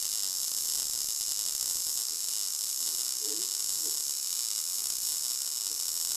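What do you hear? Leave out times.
Gas-shielded MIG welding arc from a Blue Demon BLUEARC 140MSI 110 V inverter welder running a bead on thin steel.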